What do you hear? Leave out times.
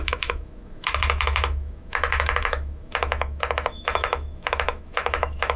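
Leobog Hi75 mechanical keyboard with KTT Kang White linear switches, tape-modded and with lubed stabilizers, being typed on quickly.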